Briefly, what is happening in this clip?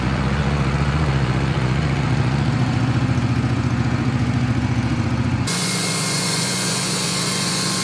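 Engine of a Wood-Mizer portable bandsaw mill running steadily under load as the band blade saws through a squared log.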